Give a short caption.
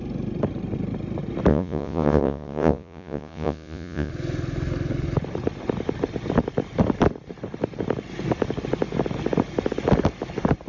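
Small motor scooter engine running steadily, with many knocks and rubbing noises close to the microphone.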